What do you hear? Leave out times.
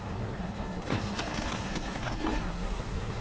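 A car engine running low and steady as a tyre rolls onto two raw potatoes.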